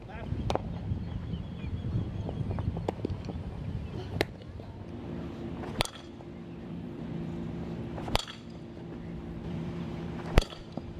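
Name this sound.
softball bat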